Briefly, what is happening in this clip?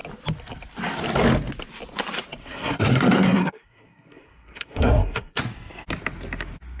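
A string of knocks, clunks and scrapes from hand work under a Ford Transit Custom van: plastic wheel-arch liner and undertray being pulled about, and a ratchet on the underbody bolts.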